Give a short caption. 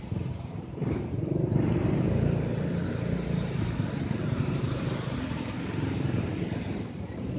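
Motorcycle engine running steadily under way, heard from on board while riding in city traffic, with a continuous rush of road noise over it.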